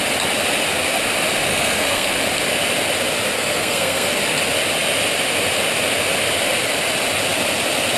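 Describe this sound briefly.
Small waterfall sliding down a rock face into a pool: a steady, even rush of water.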